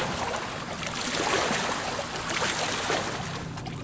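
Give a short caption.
Harbour tour boat's engine running with a steady low drone.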